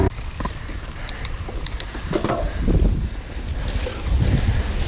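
Mountain bike riding down a dirt trail, heard from a helmet-mounted GoPro: wind buffeting the microphone over the rumble of tyres on dirt, with scattered clicks and rattles from the bike. It starts abruptly just after the beginning.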